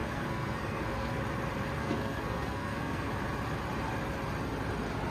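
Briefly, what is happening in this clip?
Diesel engine of a HOWO 12-wheel dump truck running steadily, its tipper body raised.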